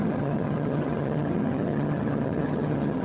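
Steady room hum and background noise, like a room's air handling, with a few faint rustles about one and a half to two and a half seconds in.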